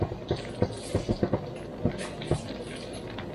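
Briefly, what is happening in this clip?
Strawberry jam at a rolling boil after the sugar has gone in, stirred constantly with a wooden spoon in a stainless steel pot.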